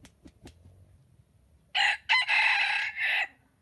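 Red junglefowl rooster crowing once, a short crow of about a second and a half that starts about two seconds in, with a brief break near its start. A few faint clicks come before it.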